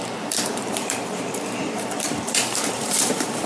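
Clear plastic shrink wrap being picked at and peeled off a cardboard box: scattered sharp crinkles and clicks.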